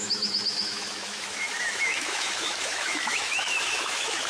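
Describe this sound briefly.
Steady hiss of street and crowd noise around a gathering of cyclists.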